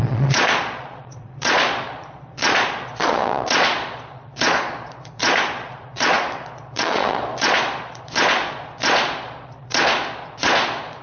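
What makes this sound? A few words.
rifle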